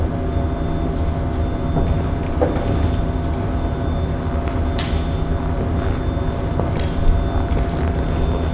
Eingangshalle, Reisender, technische Geräusche
Der Bahnhof Limburg Süd liegt in der Nähe der mittelhessischen 36.000-Einwohner-Kreisstadt Limburg auf dem Eschhöfer Feld-Gebiet des Limburger Stadtteils Eschhofen beim Streckenkilometer 110,5 der Schnellfahrstrecke Köln–Rhein/Main [...]Durchfahrende ICE können den Bahnhof darauf ohne Geschwindigkeitsverminderung mit bis zu 300 km/h passieren.
entry hall, traveller, technical sounds
The station is served by regular InterCityExpress services. Due to Limburg's relatively small size, passenger traffic is rather low, although commuters to Frankfurt am Main value the fast connections. Some 2,500 people use the station daily. The station has four tracks in total, of which two are equipped with a platform and two allow through trains to pass the station unobstructed at speeds of up to 300 km/h. Track one's platform, used by trains to Frankfurt, Mainz and Wiesbaden, also houses the ticket office.